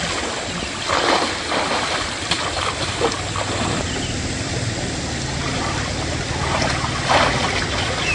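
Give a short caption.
Stream water trickling, with a few brief splashes, over a steady high-pitched insect drone.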